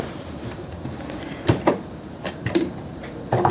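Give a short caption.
Domestic electric sewing machine stitching a seam in three short runs, with pauses between them in which a few light clicks are heard.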